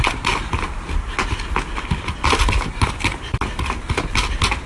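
Quick, uneven taps of a football being touched between the feet and on tarmac during a cone dribbling drill, several touches a second.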